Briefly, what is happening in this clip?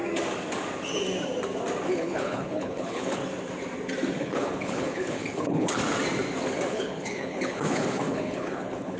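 Badminton rally in a large hall: racket strikes on the shuttlecock at irregular intervals, with a steady murmur of indistinct voices behind.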